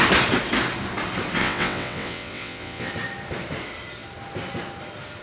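Container freight train wagons rolling past on the rails, the wheels clattering over the track. The noise fades away steadily over the last few seconds as the end of the train passes.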